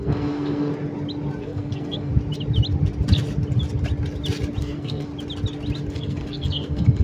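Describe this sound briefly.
Newborn chicks pecking at crumbled feed on a paper-lined cage floor: a scattered patter of beak taps and rustling, with short high peeps here and there.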